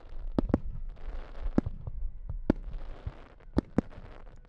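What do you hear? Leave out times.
Japanese aerial firework shells bursting in a rapid star mine barrage.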